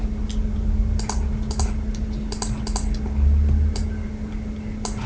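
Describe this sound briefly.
Irregular clicks and taps from a computer keyboard and mouse while node values are edited, over a faint steady electrical hum.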